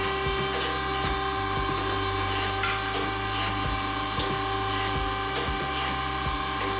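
3G71 surface grinder's wheel cutting across hardened steel parallels under a coolant spray: a steady grinding hiss over the constant hum and whine of the machine's motor.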